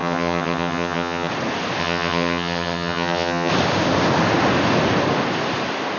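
Ocean surf: a steady rush of waves washing in that swells about three and a half seconds in and then slowly fades.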